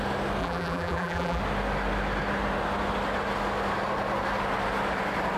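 Steady background noise with a constant low hum.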